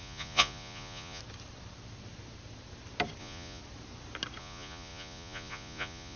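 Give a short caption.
Irregular sharp clicks, clacks and knocks of a .223 semi-automatic rifle being handled as it is taken out of its wooden stock and fitted into a plastic one.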